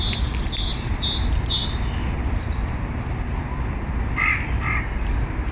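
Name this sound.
songbird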